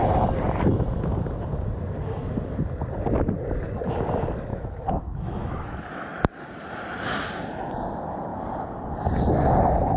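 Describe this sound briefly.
Rushing sea water and surf picked up by a GoPro in the water, muffled and dull, swelling and easing with the waves.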